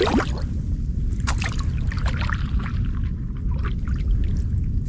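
A paddle dipping and pulling through shallow marsh water, with water gurgling off the blade at the start and scattered trickles and drips after, over a steady low rumble.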